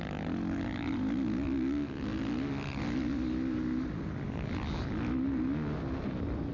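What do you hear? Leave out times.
Motocross dirt bike engine at race pace, heard close up from on board, its revs rising and falling through the corners and straights.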